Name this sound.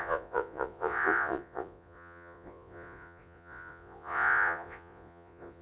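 puppy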